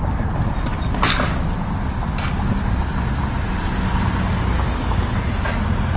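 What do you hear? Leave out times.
Steady urban road traffic: a low hum of passing vehicle engines and tyres.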